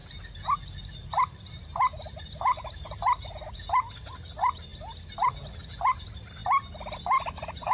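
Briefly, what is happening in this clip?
White-breasted waterhen calling.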